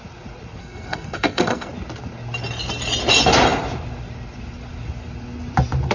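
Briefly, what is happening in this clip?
Small Ford split-body garbage truck running at idle while trash carts are emptied into its hopper: repeated bangs and thuds of carts and rubbish hitting the body, with a low engine hum that swells and fades in patches.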